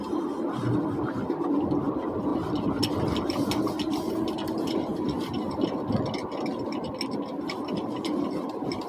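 Steady cabin noise of a car driving slowly on a snow-covered street: a low hum with light crackles and rattles, and a brief hiss near the end.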